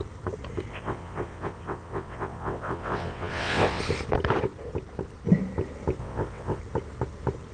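Homemade HHO electrolysis generator run at 25 volts, bubbling fast: a quick, irregular patter of small pops and clicks from the gas bubbles. There is a brief rustle about three and a half seconds in.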